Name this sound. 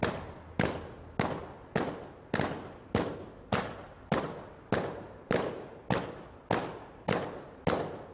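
knock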